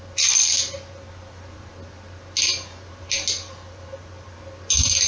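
Mastercraft 1/4-inch drive ratchet with a socket on it, its pawl clicking over the gear as the handle is swung back and forth, in four short bursts of rapid clicks. It is a coarse ratchet of roughly 40 to 45 teeth, not a fine tooth count.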